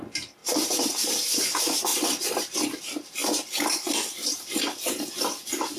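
Oiled, seasoned vegetable chunks being tossed in a stainless steel mixing bowl: a sharp knock at the start, then a steady rhythm of the pieces tumbling and sliding against the steel, about three tosses a second.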